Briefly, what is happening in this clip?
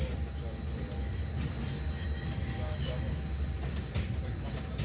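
Cabin noise of a Belkommunmash BKM 802E low-floor tram under way: a steady low rumble of wheels on rail, with a faint high steady whine running through it.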